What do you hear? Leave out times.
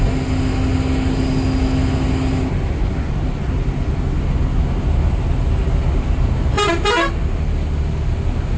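Ashok Leyland 180 hp bus diesel engine running steadily under way, heard from the driver's cab.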